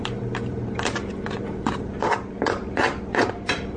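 Metal spoon clinking and scraping against a frying pan while stirring crabs in coconut-milk stew. The sharp clicks come sparsely at first, then faster and louder from about two seconds in.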